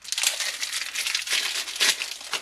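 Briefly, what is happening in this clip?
Thin clear plastic packaging crinkling and crackling as it is opened by hand, in quick irregular bursts.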